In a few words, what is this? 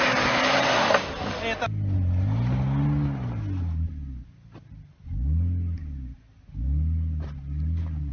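SUV engine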